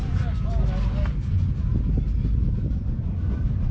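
A 1969 Massey Ferguson 135's 2.5-litre three-cylinder diesel engine running steadily, with a deep, even low-pitched sound.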